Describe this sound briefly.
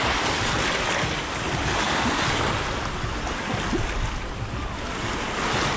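Sea surf washing against the shore in repeated surges, each swelling and ebbing, with wind buffeting the microphone.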